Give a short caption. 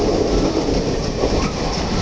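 Electric train running along the track, heard from inside the car: a steady rumble of wheels on rail, with repeated clacks as the wheels pass over rail joints.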